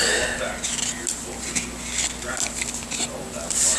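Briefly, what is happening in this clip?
Card packaging being handled and opened: plastic and foil crinkling and tearing with a few sharp clicks.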